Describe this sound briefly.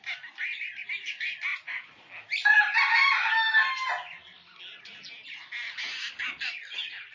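Yellow budgerigar chattering and warbling continuously in quick, twittering phrases.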